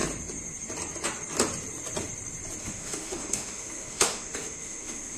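Cardboard packaging being handled: an inner cardboard tray scraping and sliding out of a cooktop's carton, with scattered knocks and rustles, the sharpest knock about four seconds in.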